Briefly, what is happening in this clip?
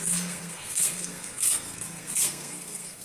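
Kitchen knife chopping fresh coriander directly on a marble countertop.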